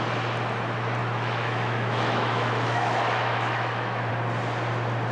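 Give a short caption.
Steady ice-arena ambience during hockey play: a constant low hum under a dense, even wash of noise.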